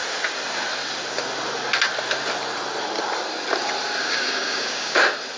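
Wooden slatted table knocking and clicking as it is handled out of a trailer, with one loud knock near the end as it is set down.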